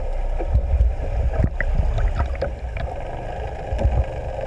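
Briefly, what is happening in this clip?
Muffled underwater sound picked up by an action camera dipped over the side of a boat: a low rumbling wash of moving water with a steady muffled hum.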